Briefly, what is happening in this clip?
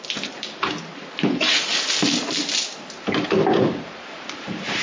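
Knocks and clatter of things being handled.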